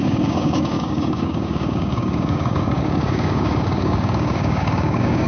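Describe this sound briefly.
Petrol-engined vibratory plate compactor running steadily, its small engine and plate rattling hard as it tamps loose sand.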